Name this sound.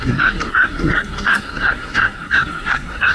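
dog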